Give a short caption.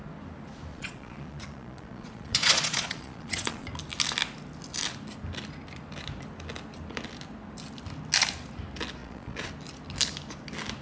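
Crisp lechon pork skin being bitten and chewed: loud crunches from bites.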